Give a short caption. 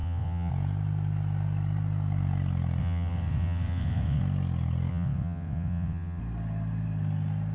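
Kubota farm tractor's diesel engine running under load as it tills a flooded, muddy rice paddy.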